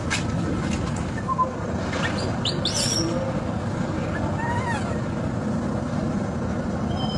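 Steady outdoor background noise with a few faint high bird chirps: a quick cluster about two and a half seconds in and a short falling call a couple of seconds later.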